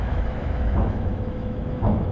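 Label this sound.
car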